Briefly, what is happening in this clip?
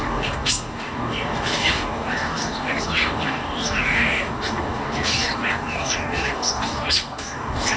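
Small songbirds chirping and twittering in quick short notes, with a few sharper louder calls, over a steady low hum.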